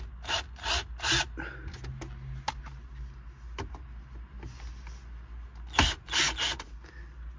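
Blue Ridge cordless drill-driver backing T20 Torx screws out of car dashboard trim, in short bursts: several about half a second in and a couple more around five and a half seconds in.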